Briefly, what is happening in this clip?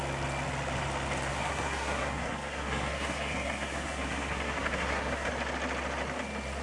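Yanmar ViO45-5 mini excavator's 2.19 L four-cylinder diesel engine running steadily as the machine swings and works its boom and blade.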